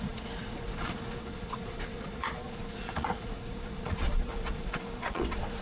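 Scattered sharp plastic clicks and knocks from hands working the glove box compartment of a Ford F-150 dashboard, two of them louder, about two and five seconds in. A faint steady hum runs underneath.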